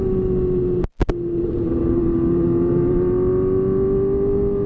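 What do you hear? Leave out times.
Motorcycle engine under way.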